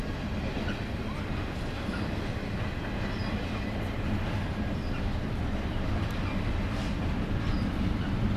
neoscenes: Skull Valley train crossing